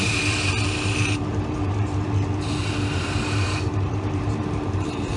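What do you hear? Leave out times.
Wood lathe motor running with a steady hum while hand-held turning chisels cut a small drawer knob spinning in a chuck.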